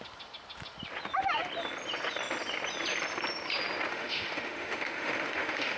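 Woodland birds singing: a dense run of short, high chirps and trills, with one brief louder call about a second in.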